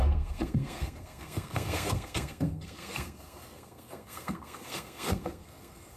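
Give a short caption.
Lace-up winter boots being pulled on: rubbing and rustling of boot and jeans, broken by a few irregular thumps of the boots against the floor.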